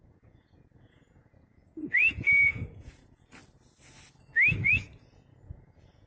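A person whistling to call a dog: a rising whistle followed by a short level one about two seconds in, then two quick rising whistles a couple of seconds later.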